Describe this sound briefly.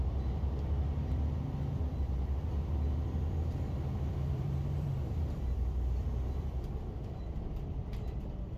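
Scania single-deck bus's diesel engine thrashing under load as heard inside the saloon, a loud low drone that builds and eases in several long spells as the bus pulls away and drives. A few light clicks and rattles sound over it.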